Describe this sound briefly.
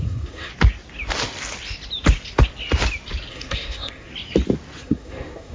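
Irregular soft knocks, clicks and scrapes of hands digging in loose soil and shifting stones, with faint bird chirps behind.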